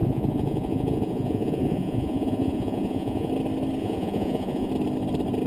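Dirt bike engine running steadily at low speed while the bike rolls along a dirt track, its note shifting slightly about one and a half seconds in.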